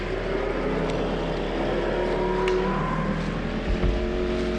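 Small outboard motor pushing an inflatable dinghy along, its running mixed with a steady rush of wind and water.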